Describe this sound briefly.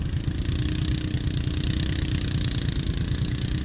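Kawasaki KVF 750 Brute Force ATV's V-twin engine idling steadily, a fast low pulsing throb.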